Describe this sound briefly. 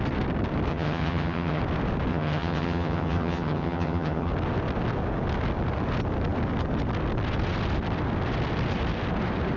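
Motorcycle riding at speed: wind rushing and buffeting over the microphone with the engine and road noise underneath.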